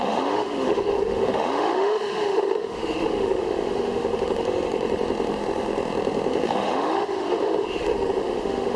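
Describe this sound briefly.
Exhaust of a 1993 Toyota MR2 Turbo's 2.0-litre turbocharged four-cylinder, through a dual-tip exhaust.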